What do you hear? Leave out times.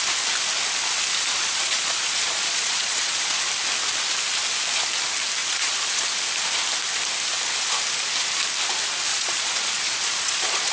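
Steady rainfall.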